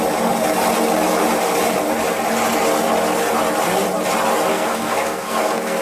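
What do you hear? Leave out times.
Toothpaste mixing machine running: a steady motor hum with several held tones over the churning and splashing of liquid as its scraper-blade agitator turns in the tank.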